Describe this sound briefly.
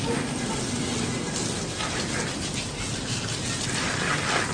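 Garden hose spraying water onto a mountain bike: a steady hiss of spray splashing off the frame, fork and wheels and onto the tiled floor.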